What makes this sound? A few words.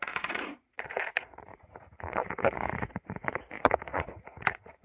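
handling noise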